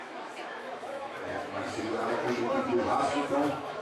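Indistinct chatter of several voices talking over one another, growing louder about halfway through.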